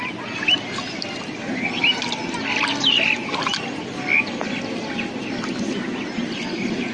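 Low water sloshing as a hand gropes inside a bamboo polo fish trap standing in shallow water, with short bird chirps scattered throughout and a sharp tick about three and a half seconds in.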